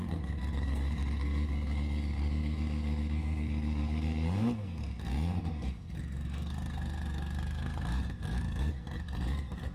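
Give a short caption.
Turbocharged 2.2-litre 20-valve Audi five-cylinder (AAN) engine idling.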